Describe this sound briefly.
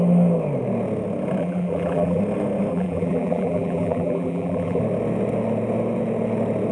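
Running drive of a radio-controlled model pusher tug, close up. It hums steadily, with its pitch rising and falling as the throttle changes.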